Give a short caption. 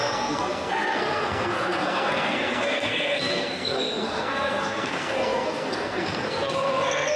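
Indoor football match in a sports hall: the ball being kicked and bouncing on the hard floor, with players' and spectators' voices and calls echoing around the hall.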